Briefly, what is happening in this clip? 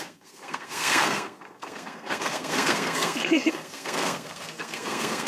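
Crinkling and rustling of a grand piano's protective paper cover, lined with foil, as it is pulled off.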